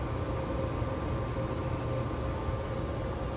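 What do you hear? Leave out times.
Steady roar of a gas-fired babbitt melting furnace's burner, with a faint steady hum over it, as the molten babbitt is held at about 700 to 800 degrees.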